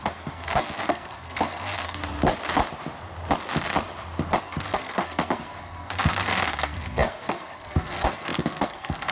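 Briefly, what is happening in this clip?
Fireworks going off in quick succession.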